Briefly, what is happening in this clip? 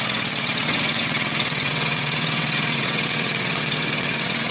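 Kanga mini loader's engine running steadily under load while it drives a toothed power-rake attachment through bare soil.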